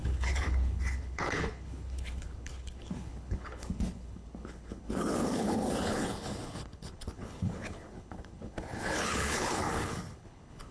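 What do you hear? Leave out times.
Pencil scribing lines on a plywood baseboard: faint scratching and rubbing.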